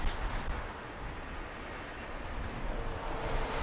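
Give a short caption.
Wide-body airliner's jet engines at take-off thrust: a steady rumble.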